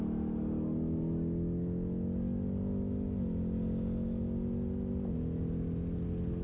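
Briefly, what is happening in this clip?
Ford Mustang Mach 1 engine under hard acceleration on a race track.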